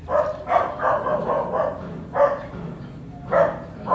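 A dog barking in quick runs of several short barks, with pauses of about a second between the runs.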